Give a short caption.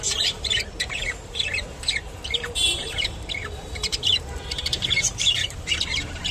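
Budgerigars chattering and chirping: a dense, unbroken stream of short, high calls.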